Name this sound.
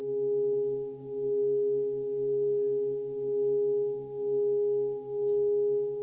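meditation tone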